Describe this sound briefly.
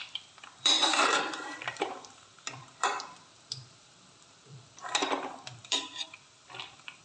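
Steel skimmer ladle scraping and clinking against a steel kadhai as fried peanuts are scooped out of hot oil and tipped onto a steel plate, in a series of separate clatters, with the oil sizzling faintly underneath.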